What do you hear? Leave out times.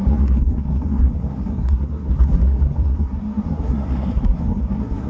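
Steady low rumble of wind and road noise on a road bike's GoPro microphone, riding at about 45 km/h.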